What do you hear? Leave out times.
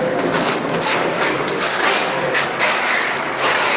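Wooden slats of a strap-lashed timber frame knocking and rattling against each other as they are pushed and worked by hand, a dense, irregular run of knocks and clatters.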